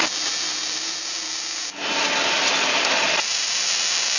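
MIG welding arc from a Miller-Matic 135 welder: a steady hiss in two runs, broken by a brief stop about two seconds in.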